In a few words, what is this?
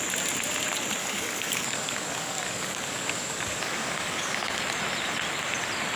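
rain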